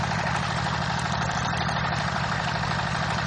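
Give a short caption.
Small motor of a homemade mini water pump running steadily, a low even hum.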